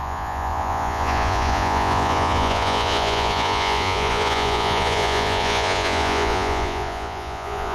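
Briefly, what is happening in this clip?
InterCity 125 high-speed diesel train passing the platform at speed.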